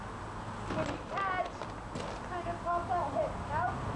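A woman's voice in short sung or vocalised phrases, with a brief sharp knock about a second in.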